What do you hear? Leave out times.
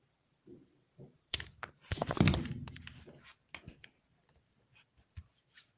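Metal clicks and clatter from handling and working folding trauma shears.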